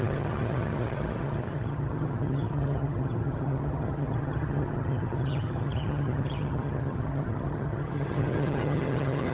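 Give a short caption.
BNSF freight train's diesel-electric locomotives approaching under power, a steady engine drone.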